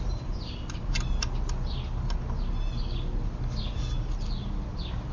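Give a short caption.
Small metallic clicks and ticks of a hex key turning screws into a plastic radiator and engine guard, with a few sharper clicks. Birds chirp in the background.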